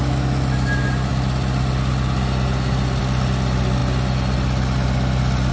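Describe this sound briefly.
Heavy diesel engines of a Caterpillar crawler excavator and a dump truck running together.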